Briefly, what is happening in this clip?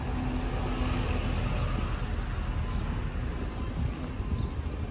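City street traffic: a steady low rumble of vehicles on the road.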